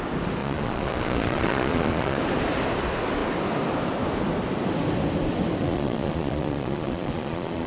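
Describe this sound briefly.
Surf breaking and washing up a sandy beach: a steady noisy wash that swells and ebbs with each wave.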